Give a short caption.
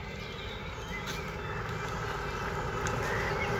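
An engine running steadily outdoors, its tone rising slightly.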